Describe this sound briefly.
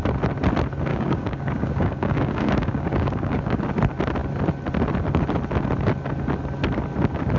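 Bass boat under way: the outboard engine runs with a steady, even drone while wind buffets the microphone in constant gusts.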